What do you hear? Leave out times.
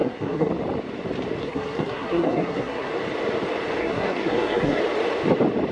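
Train running over the rails: a steady rumble with irregular clattering knocks of wheels over rail joints and points.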